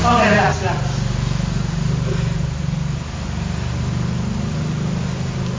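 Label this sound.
boxing punches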